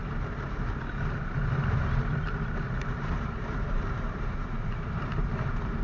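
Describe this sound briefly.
Motorcycle engine running as the bike rides along, with wind and road noise.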